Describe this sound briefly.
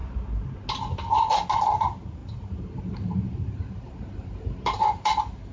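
A metal utensil knocking and scraping against an open tin can as sweet corn is emptied from it into a bowl. The clinks come in clusters with a short ring.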